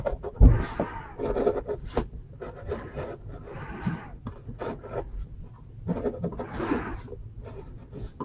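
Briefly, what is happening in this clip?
Pencil drawing on a sheet of paper: faint, irregular scratching strokes in short runs.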